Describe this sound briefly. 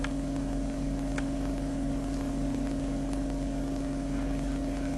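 Steady electrical hum, a constant low drone that does not change, with a few faint ticks scattered through it.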